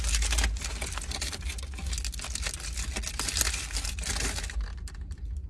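Aluminium foil wrapper crinkling and crackling as a burrito is unwrapped and handled; it thins out near the end.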